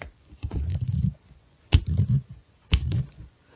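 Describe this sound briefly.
Glue being spread on a paper piece laid on a glue book: about four short rubbing strokes across the paper, most starting with a light tap.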